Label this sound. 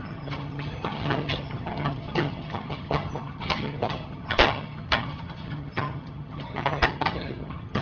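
car door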